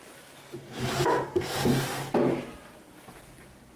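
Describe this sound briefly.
Wooden furniture being handled by hand.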